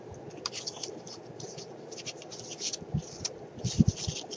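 Light, irregular rustling and scratching of paper and lace as small paper-mâché pots wrapped in vintage paper are handled, with a couple of soft knocks about three and four seconds in.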